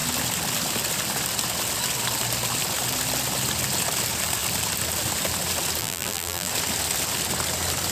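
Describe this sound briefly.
Fountain jets falling into a pool, a steady splashing rush of water.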